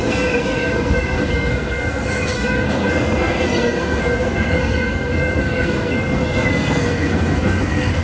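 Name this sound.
freight train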